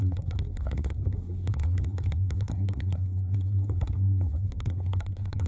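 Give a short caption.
Interior noise of a moving tour bus: a steady low engine and road drone, with frequent irregular clicks and knocks.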